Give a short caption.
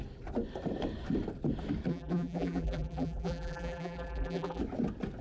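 A redfish being handled on a carpeted boat deck over a landing net: many irregular soft knocks and thumps, over a steady low rumble of wind.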